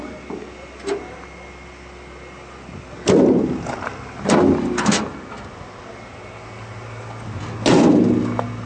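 Metal compartment doors of a pickup's service-body work box being unlatched and swung open: a series of sharp metallic clanks, the loudest ones ringing briefly.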